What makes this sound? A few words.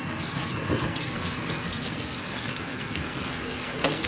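bird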